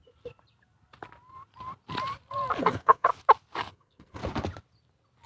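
Pama chickens clucking: a run of short calls that starts about a second in, comes thick and fast in the middle and stops near the end.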